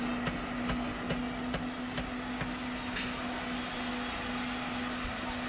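Metal strainer tapping and pressing sweet potato balls in a wok of frying oil: short sharp metallic clicks about two to three times a second, over a steady hum and a hiss.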